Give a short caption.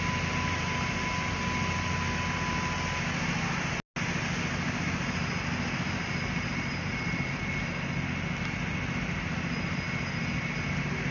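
Road traffic on a wet street: a steady engine rumble with the hiss of tyres on the road.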